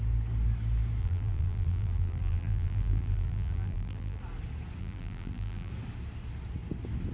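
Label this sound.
boat engine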